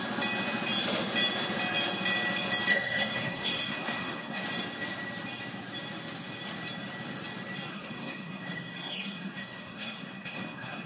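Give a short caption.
Small rubber-tyred tourist road train driving past at low speed, its motor rumbling and growing louder as it comes close.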